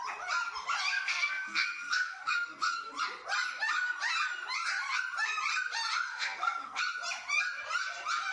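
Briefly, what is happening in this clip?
A litter of 17-day-old puppies whining and squealing: many short, high-pitched cries overlapping almost without a break.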